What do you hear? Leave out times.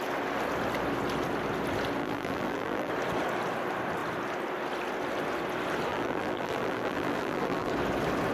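Harbour water lapping and splashing steadily against the breakwater.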